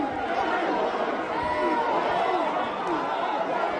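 Boxing arena crowd yelling and talking over one another: many overlapping voices at a steady, fairly loud level, with no single voice standing out.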